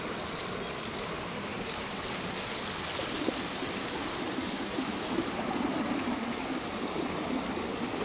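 River water pouring over the crest of a low stone check dam that has filled to overflowing, a steady rushing sound.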